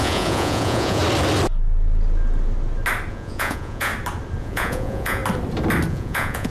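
Wind blowing across open snow. This cuts off suddenly into a short low rumble, followed by a table-tennis rally: a celluloid ping-pong ball clicking off a table and paddles in quick, irregular hits about a third of a second apart.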